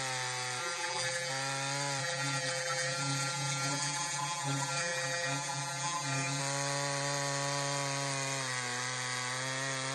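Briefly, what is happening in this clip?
Two-stroke chainsaw fitted with a homemade modified muffler, running at full throttle while cutting wood. Its pitch holds steady, sagging slightly under load a couple of times.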